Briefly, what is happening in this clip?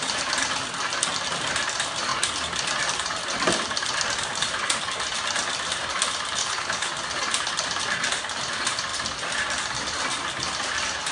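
Crank-and-wheel flapping-wing machine, driven by an electric motor, running fast: a steady whirring rattle with rapid fine ticking.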